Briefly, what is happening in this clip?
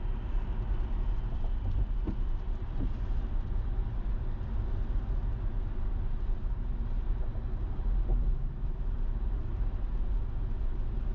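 Car driving on a wet highway, heard from inside the cabin: a steady low rumble of engine and tyres with road hiss, and a few faint ticks.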